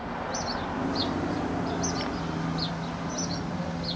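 A small bird chirping repeatedly: short, high, falling chirps, one or two a second.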